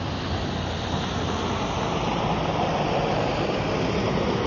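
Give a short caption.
Steady road traffic noise.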